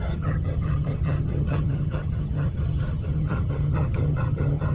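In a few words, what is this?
dog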